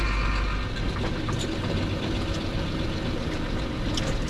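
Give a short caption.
Chenglong 375 heavy truck heard from inside the cab while driving: a steady diesel engine drone with road noise.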